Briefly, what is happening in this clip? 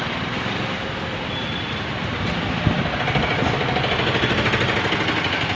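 Street traffic in a busy town lane: cars, auto-rickshaws and motorcycles passing at low speed.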